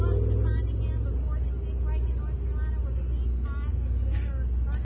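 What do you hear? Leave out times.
A steady low hum with faint, distant speech over it.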